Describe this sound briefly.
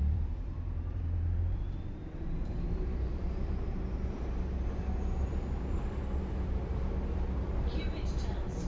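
Cabin sound of an Alexander Dennis Enviro400H hybrid double-decker bus on the move: a low engine and road drone, with the electric traction motor's whine climbing steadily in pitch as the bus gathers speed.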